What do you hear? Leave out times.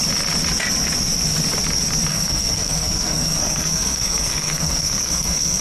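Insects droning on one steady high pitch, with a few faint clicks and crackles.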